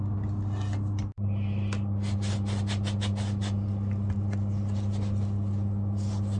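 Light clicks and scrapes as a plastic fluted scone cutter is pressed and twisted through dough on a wooden board, over a steady low hum. The sound cuts out for an instant just before one and a half seconds in.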